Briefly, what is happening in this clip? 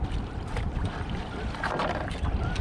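Wind buffeting the microphone.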